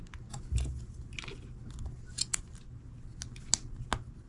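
Plastic Playmobil toy bike parts being handled and pressed together: scattered light clicks and snaps at an uneven pace.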